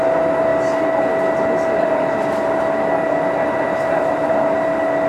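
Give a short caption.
Kintetsu 2430 series electric train running at a steady speed, heard from inside the car: a constant whine from the traction motors and gears over steady rolling noise.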